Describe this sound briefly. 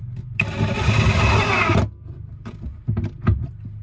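Cordless drill-driver running in several short bursts, driving screws for saddle clamps that hold a water hose.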